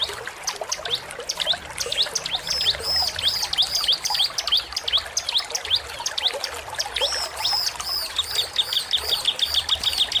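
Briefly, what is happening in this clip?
Bar-winged prinia (ciblek) singing a long, unbroken run of quick, high chirps.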